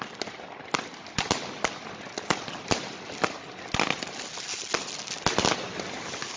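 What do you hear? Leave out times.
Rubro Immortal Gold compound firework cake firing shot after shot of gold bursts.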